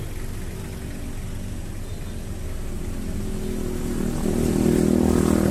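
Small motorcycle and scooter engines running in slow street traffic, heard from a riding motorcycle, with a passing motorbike's engine swelling louder about four to five seconds in. A brief high chirp sounds just after the start.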